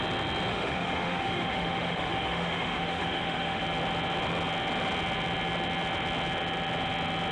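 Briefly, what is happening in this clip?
Motor and spinning propeller of an R/C Super Cub model airplane in flight, heard close up from an onboard camera as a steady, loud hum under a rush of wind.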